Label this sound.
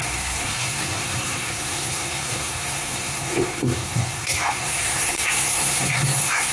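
frying pan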